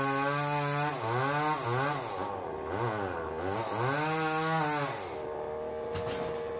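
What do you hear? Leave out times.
Two-stroke chainsaw running at high revs, its revs dropping and rising a few times.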